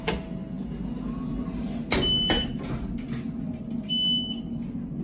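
Elevator push-button panel beeping as buttons are pressed: two short, high, steady beeps about two seconds apart, with a few button clicks, over a steady low hum.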